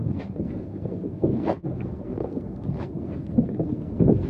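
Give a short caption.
Wind buffeting the microphone and choppy water slapping against a kayak, with irregular short knocks and rustles scattered throughout.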